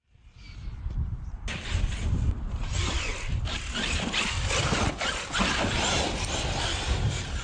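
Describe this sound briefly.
Arrma Fireteam 1/7 RC truck running hard over dirt: its brushless motor and drivetrain whine over the scrabble of tires on loose dirt.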